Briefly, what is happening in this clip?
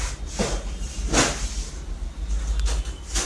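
Handling noise: scattered knocks, clicks and rustles.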